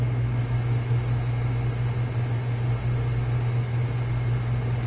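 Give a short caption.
Steady low mechanical hum with a fan-like hiss, unchanging, with a couple of faint ticks.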